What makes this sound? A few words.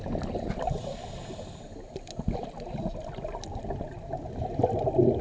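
diver bubbles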